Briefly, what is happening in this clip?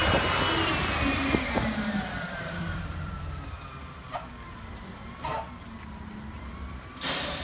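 CNG rear-load garbage truck (MRU/Ez-Pack Goliath): its engine note falls as it slows past.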